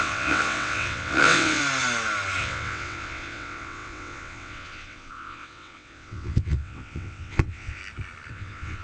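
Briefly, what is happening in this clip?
Honda CR250R two-stroke single-cylinder dirt bike engine running at low speed.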